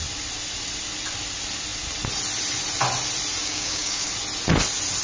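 Chicken pieces with ginger-garlic paste frying in hot oil in a pan, a steady sizzle that grows a little louder after about two seconds. A brief click comes about two seconds in, and a sharp knock near the end is the loudest sound.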